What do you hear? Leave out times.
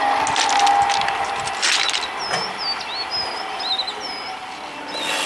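Trackside ambience: small birds chirping in quick, rising and falling notes, with a few short rushing noise bursts.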